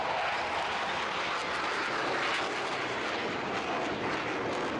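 Jet engine noise from two JASDF F-15J Eagle fighters flying past in close formation, each with twin Pratt & Whitney F100-family turbofans. The noise is loud and steady.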